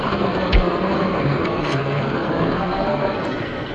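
Electric motor and geared drivetrain of an RC rock crawler (Axial SCX10 II with a 540 35T brushed motor) whining and buzzing as it crawls over rock, its pitch stepping up and down with the throttle. There is one low knock about three-quarters of a second in as the truck shifts on the rock.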